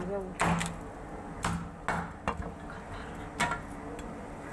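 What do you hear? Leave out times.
A curved chopping blade striking through a large raw fish into a wooden chopping board: about five sharp chops, spaced irregularly, with a few lighter knocks between them.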